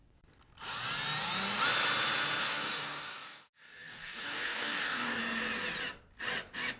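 Cordless drill driving screws through small footholds into a climbing wall: two runs of about two and a half seconds each, split by a brief break about three seconds in. A few short clicks follow near the end.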